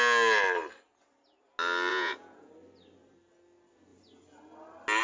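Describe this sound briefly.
Cattle mooing again and again.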